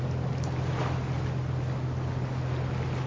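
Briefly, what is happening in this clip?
Boat motor running at a steady low drone, with wind and water noise over it.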